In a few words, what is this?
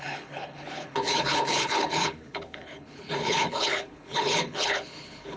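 file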